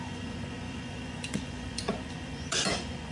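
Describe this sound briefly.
Close-up eating sounds: scattered sharp clicks and taps from chewing and from a metal spoon against a ceramic plate.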